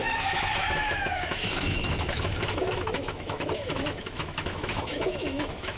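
Racing pigeons cooing in a wooden loft, with repeated low wavering coos through the second half. A higher, falling call sounds near the start, and a sharp knock comes about two seconds in, among small clicks.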